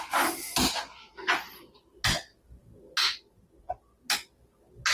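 Sharp, single clicks about once a second, five in all, from the push button on an UltraPro hardwired under-cabinet LED light being pressed to switch it on and step through its three colour settings.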